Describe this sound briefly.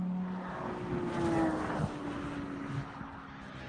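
Rally car engines accelerating hard through a bend and going past, with gear changes.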